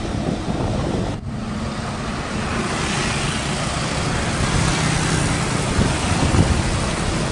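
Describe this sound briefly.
Komatsu PC200-8 crawler excavator travelling along an asphalt road, its diesel engine running under a steady hiss of track and road noise.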